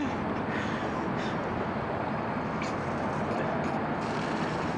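Steady rushing background noise with no single clear source, broken by a few faint ticks about three to four seconds in.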